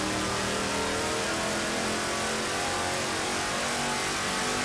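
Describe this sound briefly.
V8 crate engine on an engine dynamometer making a full-throttle pull on 91-octane pump gas. It revs steadily upward from about 3,000 to over 6,000 rpm.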